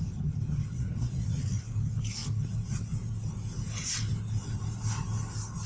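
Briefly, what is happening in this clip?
Sponge wiping chalk off a chalkboard in several short, hissing strokes, over a steady low hum.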